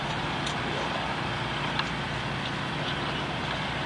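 Steady outdoor background noise, an even rumble and hiss, with a few faint clicks scattered through it.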